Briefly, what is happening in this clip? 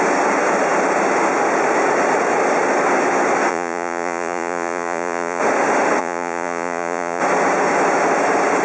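Engine-room noise of a large ship's multi-cylinder diesel engines running: a loud, dense, unbroken din that holds level throughout.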